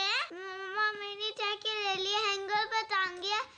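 A young boy singing in a high voice, holding a near-level pitch through a run of syllables.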